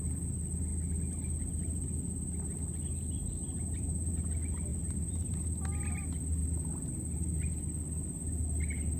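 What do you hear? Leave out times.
Outdoor ambience: a steady low rumble and a steady high-pitched whine, with a few short chirping calls.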